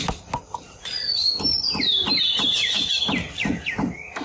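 A few light taps in the first second, then a bird singing a run of short chirps that fall in pitch, for about three seconds.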